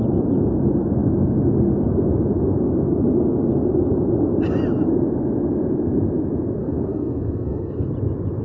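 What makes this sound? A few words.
jet airliner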